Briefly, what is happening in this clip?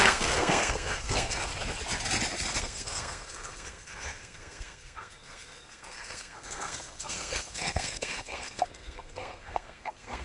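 Footsteps crunching through snow as the German shepherds move about.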